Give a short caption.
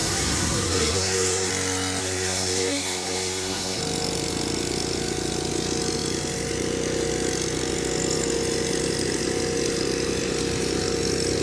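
An engine running steadily.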